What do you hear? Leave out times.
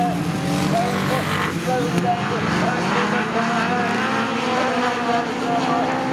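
Several autograss single-seater race cars racing on a dirt track, their engines revving up and down and overlapping as they pass, the pitch of each engine note rising and falling with the throttle.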